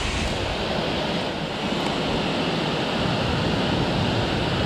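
Steady rush of water pouring over a dam spillway.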